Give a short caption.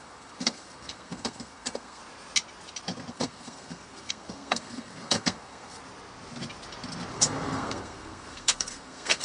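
Irregular metallic clicks and scrapes of a hand tool working a firmly stuck screw stub out of a motorcycle's steel frame strut.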